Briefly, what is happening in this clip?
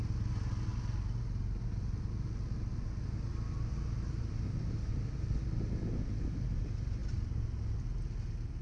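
Motorcycle engine running steadily while riding, a low drone with road rumble and some pitch changes as it speeds up and slows.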